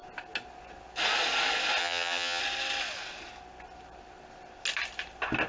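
Cordless drill/driver running for about two seconds as it backs a screw out of a plastic Roomba charging dock; its motor whir winds down with a falling tone as it stops. A few sharp knocks near the end.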